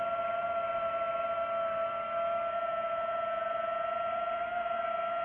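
DJI FPV drone's motors and propellers whining steadily at a high pitch, the pitch stepping up slightly about two seconds in.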